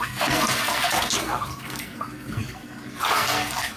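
Water sloshing and splashing in a filled bathtub, in bursts: one about half a second in, one around one second, and a louder one a little past three seconds.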